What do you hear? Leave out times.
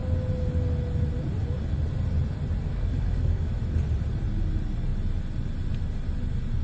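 Scania L94IB bus's DC9 five-cylinder diesel and ZF Ecomat 5HP600 automatic gearbox heard from inside the cabin while driving: a heavy, steady rumble with a faint whine that rises and falls in pitch.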